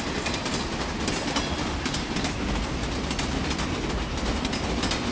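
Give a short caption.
A train rolling past with a continuous low rumble and rapid clatter of wheels over the rails.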